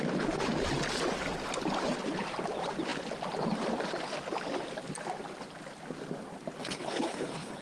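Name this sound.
river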